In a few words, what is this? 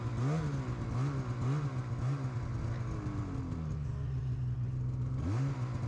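snowmobile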